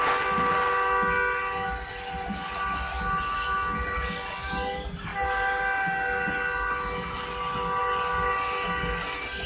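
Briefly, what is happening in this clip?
Air horn of a PHA-20 diesel-electric locomotive, heard from inside its cab, sounded in three long blasts.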